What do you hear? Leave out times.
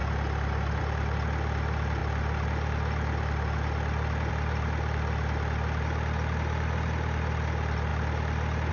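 Heavy engine idling steadily, a deep unchanging drone with no revving.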